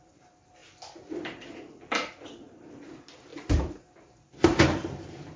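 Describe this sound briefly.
Oven door, oven rack and a cast-iron skillet knocking and clanking as the skillet is lifted out of the oven and set down on a glass cooktop: a string of separate knocks.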